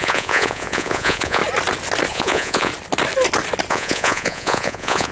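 Two people running flat out on the crusted salt of a salt flat, their boots crunching in quick, uneven footfalls.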